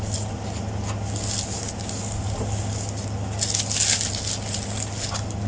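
Soft footsteps and the rustle of fabric curtains being pulled and pushed aside, loudest about three and a half to four and a half seconds in, over a steady low hum.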